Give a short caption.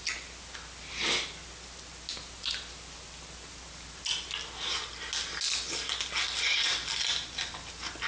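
Boiled blue crab shells crackling and clicking as they are picked apart by hand, with chewing of the crab meat in between.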